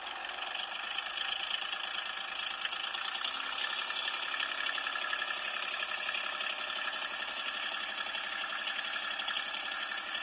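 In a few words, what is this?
diesel engine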